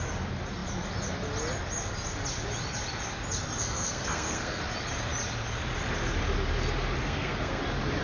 Apulo, Cundinamarca, Colombia - Apulo central park
Sound walk around the central park. Recorded the morning after the local feasts. Tense calm, asleep town. Recorded in motion with two mic capsules placed in a headphones set